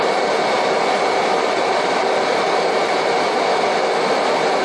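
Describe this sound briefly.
Cockpit noise of a Cessna Caravan's Pratt & Whitney PT6A turboprop engine and propeller on the landing approach: a loud, steady drone with a faint, steady high whine.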